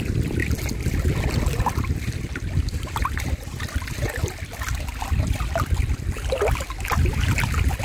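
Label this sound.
lake waves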